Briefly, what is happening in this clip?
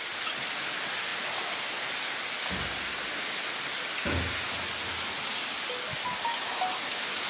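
Steady rain falling on wet ground and surfaces, with a few dull low thumps.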